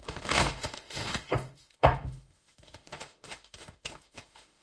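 A deck of tarot cards being shuffled by hand: a rustling rush of cards in the first second and a half, a sharp slap about two seconds in, then a run of quick light taps and clicks.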